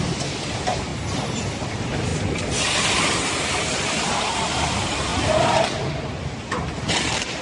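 Case packing line machinery running: carton sealer and strapping machine. A loud hiss starts about two and a half seconds in and lasts about three seconds, and a shorter hiss follows about a second later.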